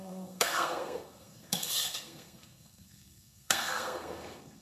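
A metal ladle stirring eggplant and tempe in a steaming wok, knocking against the pan three times. Each stroke is followed by a short sizzle that fades away.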